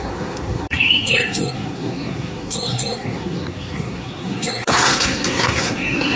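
Wild birds calling in three short groups of sharp, high notes over a faint outdoor background. About four and a half seconds in, a louder rustling noise cuts in with repeated crunches.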